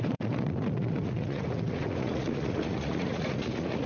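A large fire burning with a steady, dense rushing noise, broken once by a momentary dropout near the start.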